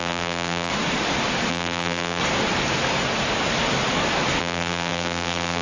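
Heavy rain pouring onto a wet, puddled street: a steady hiss of drops splashing on standing water.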